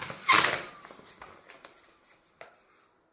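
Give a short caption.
A long latex balloon being handled and bent: scattered rubbing, squeaking and rustling sounds in short bursts.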